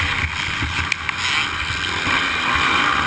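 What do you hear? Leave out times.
Motocross dirt bike engine at race pace, ridden on track, revving up and down as the rider works the throttle and gears.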